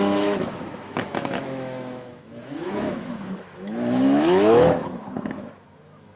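Lamborghini Centenario Roadster's naturally aspirated V12 revving hard in bursts, the pitch climbing steeply on each rev, with a few sharp exhaust crackles about a second in. Near the end it drops back to a quieter steady note.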